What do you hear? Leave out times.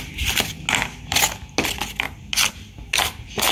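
Small cardboard tiles being handled and set down in a plastic basket: a string of light, irregular clicks and scrapes.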